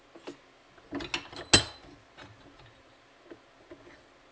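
Metal clicks and knocks as a cut metal bracket is bent straight in a bench vise, with one sharp, ringing metal clank a little under two seconds in.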